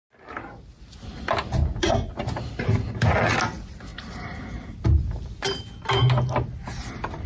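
A series of sharp clicks and knocks with a short rustle, beginning about half a second in: test leads being handled and plugged into the terminals of a bench DC power supply.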